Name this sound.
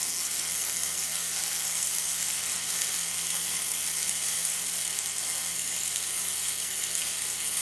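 welding arc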